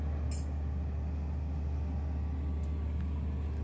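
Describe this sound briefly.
The diesel engine of a 140-tonne railway crane running with a steady, even drone.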